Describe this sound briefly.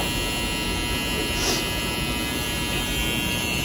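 Electric hair clippers running with a steady buzzing hum.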